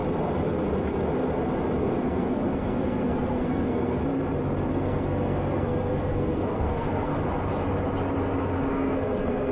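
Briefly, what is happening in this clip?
Inside a 2015 Nova Bus LFS city bus on the move.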